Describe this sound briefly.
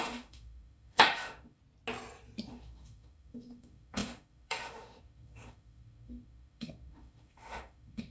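Kitchen knife chopping pineapple on a wooden table.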